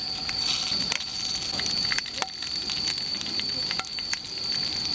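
Meat frying on a hot griddle pan, sizzling with many small spattering pops. A steady high-pitched tone runs underneath.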